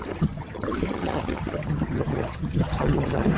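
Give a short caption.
Canoe out on a river: water and hull noise with small scattered knocks and splashes.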